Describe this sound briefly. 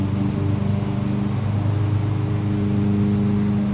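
Distant lawn mower engine running steadily, its hum swelling and fading a little in strength, with a steady high-pitched insect trill over it.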